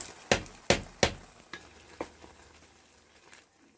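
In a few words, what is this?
cooking pot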